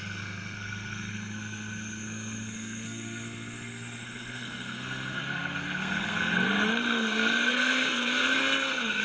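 LMM Duramax 6.6-litre V8 turbodiesel with a Garrett turbo and axle-dump exhaust doing a burnout, with the rear tires spinning. The engine drones steadily while a high turbo whistle rises in pitch. About six seconds in, the revs climb and hold, wavering, then drop back near the end.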